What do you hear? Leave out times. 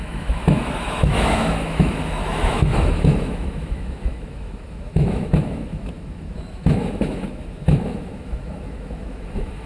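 Aerial fireworks shells bursting.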